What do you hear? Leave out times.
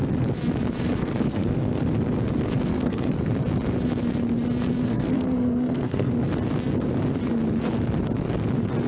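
Electric motor and propeller of an FPV model aircraft heard through its onboard camera: a steady drone whose pitch wavers slightly with throttle, under heavy wind rush on the microphone.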